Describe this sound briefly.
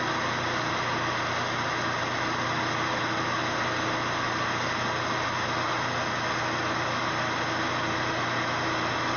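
Glassworking bench torch burning steadily: a constant rushing hiss of the flame, with a steady low hum underneath.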